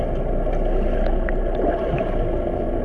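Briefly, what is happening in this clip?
A boat engine idling, heard muffled underwater through a camera housing: a steady hum with water noise, broken by a few sharp clicks.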